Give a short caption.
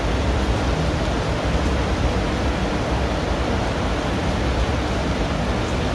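Heavy rain pouring steadily against window glass, an even hiss with a low rumble underneath.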